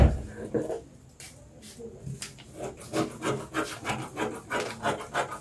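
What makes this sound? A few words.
scissors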